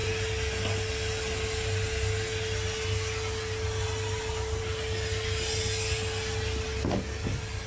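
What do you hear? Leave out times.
Henry HVR200 620 W canister vacuum cleaner running with a steady whine over rushing air, its hose rubbing and shifting on the floor.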